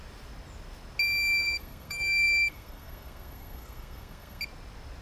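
Handheld metal-detecting pinpointer giving two steady high beeps, each about half a second long, as it is switched on, then a brief chirp near the end.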